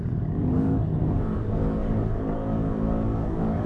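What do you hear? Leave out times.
Honda Grom's small single-cylinder four-stroke engine running under way, with wind noise over the microphone.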